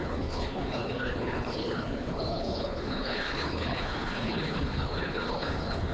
Château dAngers, Angers, France - (584 BI) Apocalypse Tapestry
Binaural recording of a walk-around Apocalypse Tapestry exhibition at Château d'Angers.
Recorded with Soundman OKM on Sony PCM D100
France métropolitaine, France